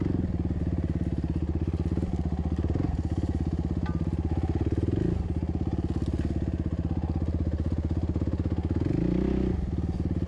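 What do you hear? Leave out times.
Suzuki RMX450Z's single-cylinder four-stroke engine running at low revs while the bike is ridden slowly, the revs rising and falling briefly several times with the throttle.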